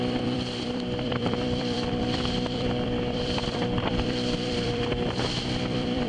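A boat's motor running steadily at cruising speed, under the rush of water along the hull and wind across the microphone as the boat crosses choppy sea.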